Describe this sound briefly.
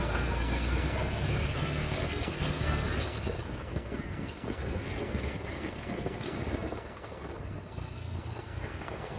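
Motorcycle riding along a street.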